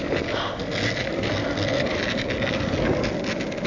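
Skateboard wheels rolling over street pavement: a steady rolling rumble with many small clicks and ticks.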